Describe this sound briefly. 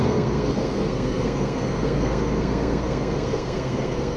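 Mercedes-Benz O530G Citaro G articulated city bus heard from inside the passenger cabin on the move.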